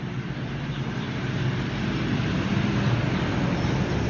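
Low engine hum of a motor vehicle, growing louder over the first three seconds and then holding steady.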